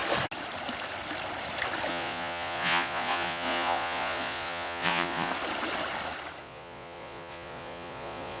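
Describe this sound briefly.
Stream water running steadily.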